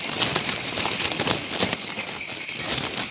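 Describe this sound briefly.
Kitchen handling noise: irregular clattering and rustling as dishes and containers are moved.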